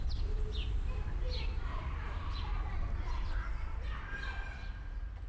Elsenstr., Treptow, Berlin - residential area, ambience
ambience around house near Elsenstr.
Sonic exploration of areas affected by the planned federal motorway A100, Berlin.
(SD702, Audio Technica BP4025)